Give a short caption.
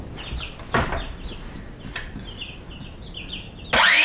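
Porter-Cable 20V cordless circular saw cutting wooden trim boards in three runs. Each run opens with a rising whine as the blade spins up.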